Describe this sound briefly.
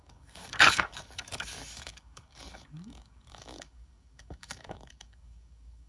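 Pages of a paper rule booklet being flipped and turned by hand, rustling in a run of quick flicks.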